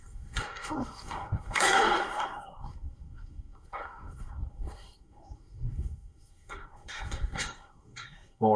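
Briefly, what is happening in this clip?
Clanks from a steel tube farm gate being worked on.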